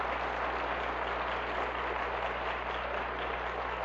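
An audience applauding, a dense, steady clapping that holds at full strength throughout.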